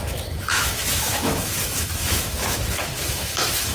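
A few light, scattered clinks and knocks of dishes and serving spoons being handled, about six short taps over four seconds against a faint room hum.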